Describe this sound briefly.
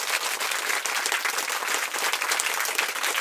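Crowd applauding: dense, steady clapping of many hands.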